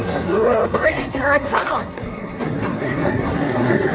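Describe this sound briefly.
Small open-carriage ride train rumbling and clattering along its track.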